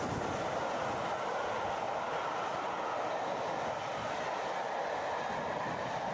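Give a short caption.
GWR Castle Class 4-6-0 steam locomotive 5043 and its coaches running through at speed.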